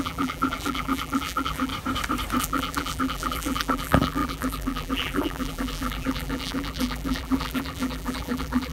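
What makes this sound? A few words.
dog panting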